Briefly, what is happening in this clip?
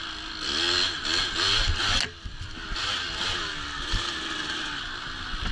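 Kawasaki KDX200 two-stroke single-cylinder dirt bike engine revving up and down as it is ridden along a trail, its pitch rising and falling with the throttle.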